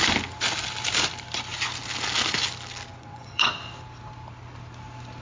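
Packaging crinkling and rustling for about three and a half seconds, then a single sharp clink as a block of coating chocolate is set down in a small ceramic dish.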